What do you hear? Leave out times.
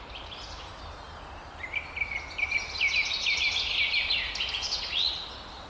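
A bird singing.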